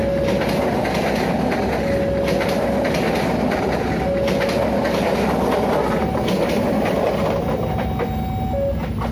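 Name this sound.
train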